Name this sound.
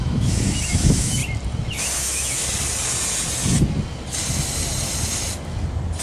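aerosol spray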